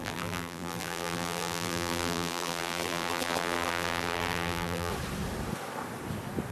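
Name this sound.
waves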